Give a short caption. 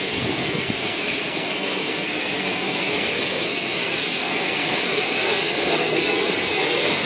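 A large flock of small birds chirping all at once, a dense, continuous chatter of many overlapping calls, over a steady low rumble.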